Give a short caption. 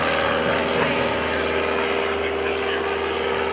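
Propeller-driven aircraft engine running with a steady drone and a constant-pitched hum.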